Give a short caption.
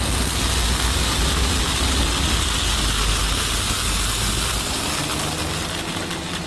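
Miele Complete C3 Cat & Dog canister vacuum cleaner with its TurboTech turbo brush, run forward and back over a carpet.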